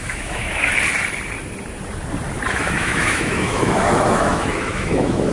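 Wind gusting across the microphone, a rushing noise that swells about half a second in and again from about two and a half to four and a half seconds in.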